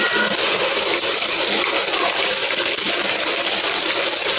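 Oil sizzling steadily on a dosa tawa under frying halves of boiled egg, with faint scattered crackles.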